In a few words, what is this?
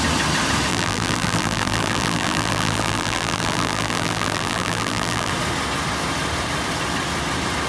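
car engine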